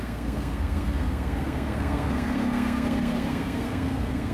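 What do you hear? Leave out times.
Steady low mechanical rumble.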